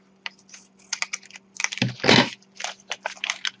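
Scissors snipping through a foil clay package and the wrapper crinkling as hands open it: a run of small crackles and clicks, with one louder crackle about two seconds in.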